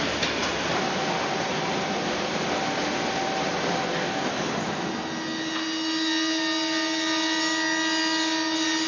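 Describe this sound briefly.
A CNC woodworking machining centre running as it machines wooden stair treads.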